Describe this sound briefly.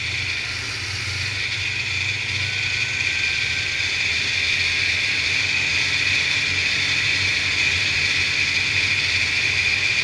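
Snowmobile engine and track running steadily as the sled rides along a trail.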